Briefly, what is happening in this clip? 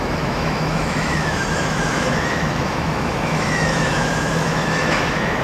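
A passenger train at a station platform, a steady rumble with a low hum.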